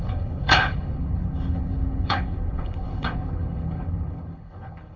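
Sharp knocks and clanks from an aftermarket skid plate and its bolts being handled under a dirt bike's engine. The loudest comes about three-quarters of a second in, with more near two and three seconds. Under them runs a low rumble that fades out near the end.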